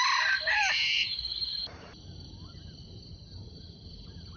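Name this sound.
rooster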